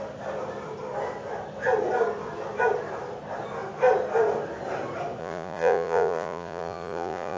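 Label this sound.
dog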